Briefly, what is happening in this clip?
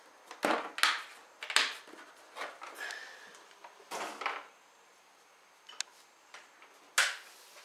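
Tools being put away in a plastic socket-set case: a run of sharp clicks and knocks.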